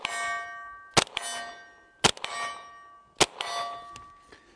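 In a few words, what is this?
gunshots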